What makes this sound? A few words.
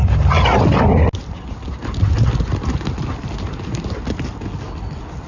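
dog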